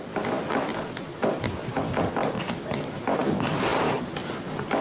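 Handwriting with a pen or marker: short scratching strokes and light taps in irregular bursts.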